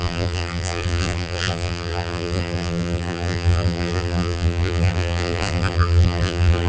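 A young macaque eating a ripe mango close up, with wet smacking, slurping and chewing clicks as it bites into the fruit. A sharper click comes about five and a half seconds in. Behind it runs a steady high-pitched insect drone from the forest.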